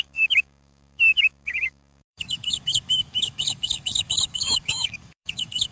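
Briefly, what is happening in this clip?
Small birds chirping in quick runs of high, repeated chirps.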